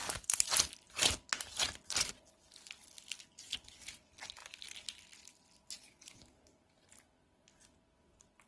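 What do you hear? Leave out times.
Slime being squished and mixed by hand, giving a run of crackling pops and squelches.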